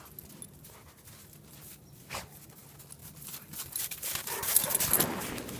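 A Great Dane puppy and another dog playing in snow: faint scuffling for the first few seconds, then louder rustling and snow noise about four and a half seconds in, as one dog brushes up close.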